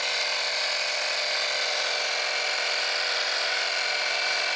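SunJoe AutoJoe ATJ-Air1-HYB tire inflator's compressor starting at once and running steadily with an even buzz, under load inflating a truck tire toward 46 psi.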